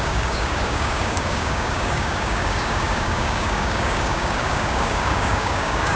Soundscapes > Nature
Town Ambiance
Capturing the ambiance on a sunday morning in a small town. Location is close to a river bank which it can be heard and a church nearby, throughout this clip the ambiance slightly changes because of the sound recorders reposition. in this clip you can hear: #1:18 church bell #2:49 train in the distance #8:20 stranger passing by on a gravel path #11:50 & #21:00 heavy farming machinery and finishing with another church bell.
cars, machinery, ambiance, distant, morning